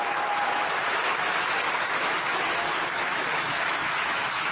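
Crowd applauding and cheering, a dense steady clatter of clapping that eases off slightly toward the end.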